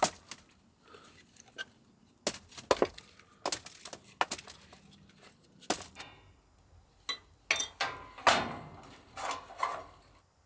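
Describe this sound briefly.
Hatchet splitting compressed sawdust briquettes on a wooden chopping block: a series of sharp, irregular chops and cracks.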